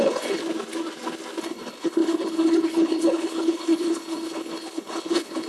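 Hand-stitching a leather boot's welt: the thread squeaks and rasps as it is drawn tight through the leather. The loudest is a falling squeak right at the start, with a short high squeak near the end, over a steady low hum that drops out briefly early on.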